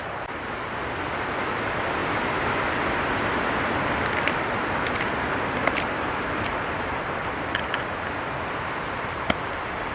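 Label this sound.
wind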